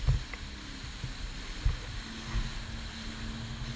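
Personal watercraft (jet ski) engine running at speed, a steady engine note that rises slightly in the second half, under wind buffeting on the microphone and rushing spray, with a few low thumps as the hull hits the chop.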